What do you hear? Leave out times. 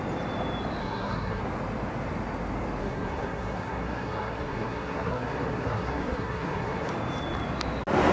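Steady outdoor background noise, an even rush like distant road traffic or wind, with a few faint short chirps.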